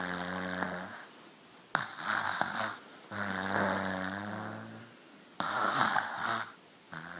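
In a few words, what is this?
snoring child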